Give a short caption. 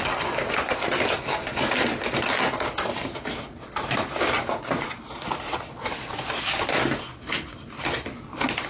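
Handling of a small folded cardboard box and stickers: irregular light taps, clicks and rustles.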